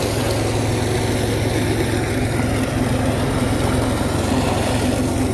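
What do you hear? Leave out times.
Tractor engine running steadily at idle, with water from the tanker's pipe gushing onto the ground.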